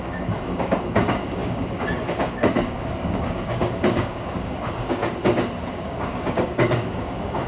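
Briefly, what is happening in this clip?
A train running, heard from inside the carriage.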